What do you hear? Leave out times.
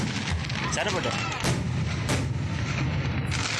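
Aerial firework shells bursting overhead in a rapid barrage: sharp bangs one after another over a continuous low rumble.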